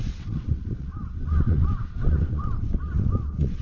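Wind rumbling on the microphone, with a quick run of short, squeaky, arched chirps, about three a second, starting about a second in and stopping near the end.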